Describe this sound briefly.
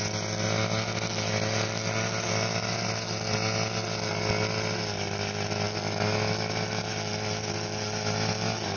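Petrol backpack brush cutter running at high speed, its small engine holding a steady whine that dips in pitch a few times, as the cutting head sweeps through dry rice stubble.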